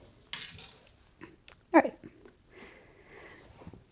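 A short sniff about half a second in, then a spoken "alright" about two seconds in, with a few faint small ticks around it.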